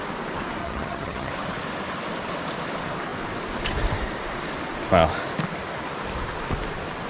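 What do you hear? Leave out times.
Steady rush of a shallow rocky river.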